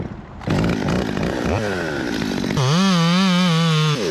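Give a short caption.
Chainsaw running at high revs through a cut in a fir trunk. Its pitch sags and recovers over and over as the wood loads the chain, and drops sharply a few times when the throttle eases.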